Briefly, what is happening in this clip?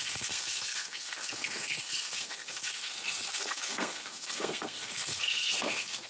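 Handheld power tool working wood, with a hissing grind and a motor pitch that wavers as it is pressed against the work, and scattered sharp clicks.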